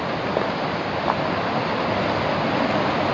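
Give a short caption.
A rocky creek rushing over stones, a steady noise that grows louder as the walker comes down to the bank.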